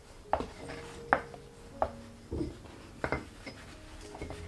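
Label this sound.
rolling pin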